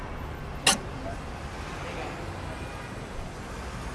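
Steady low rumble of parking-garage ambience around a parked car, with one short sharp sound about a second in.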